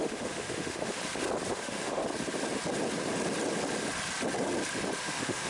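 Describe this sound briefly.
Pontoon boat's outboard motor running steadily, with a thin steady whine over its hum. Wind gusts against the microphone come and go throughout.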